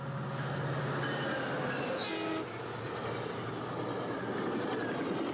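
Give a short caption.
Metrolink MPI MP36PH-3C locomotive sounding its Nathan Airchimes air horn.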